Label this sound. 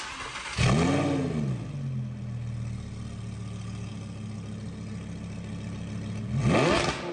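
car engine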